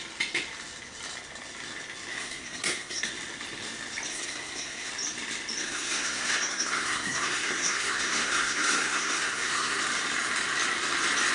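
Battery-powered Thomas & Friends toy engines running on plastic track: a steady whir of small motors and gears that builds and grows louder from about halfway through. A few sharp plastic clacks early on as the engines are handled and set on the track.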